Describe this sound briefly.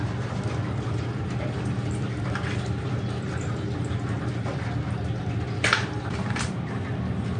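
Deep-fryer oil sizzling over a steady kitchen hum.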